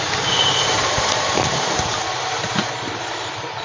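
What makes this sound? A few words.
background noise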